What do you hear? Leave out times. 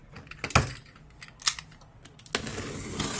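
A sealed cardboard shipping case being handled and shifted on a tabletop: scattered knocks and thumps.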